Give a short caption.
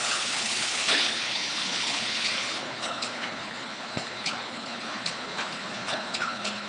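Solutech SACT-150 automatic turntable stretch wrapper and its powered roller conveyors.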